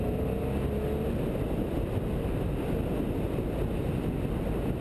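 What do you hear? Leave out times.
BMW F650GS motorcycle engine running under way.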